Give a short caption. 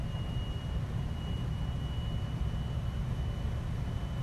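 JR West 521 series electric train under way, its Mitsubishi IGBT inverter and traction motors whining over a steady rumble of wheels on rail.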